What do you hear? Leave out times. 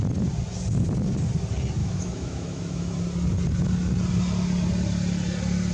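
Wind rumbling on the microphone outdoors.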